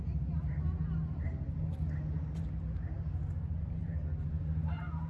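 A motor vehicle engine running steadily close by, a low rumble that fades out shortly before the end, with faint voices of passers-by over it.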